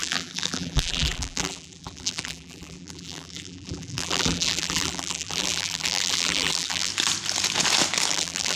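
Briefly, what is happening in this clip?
Plastic shrink-wrap being torn and peeled off a Blu-ray case.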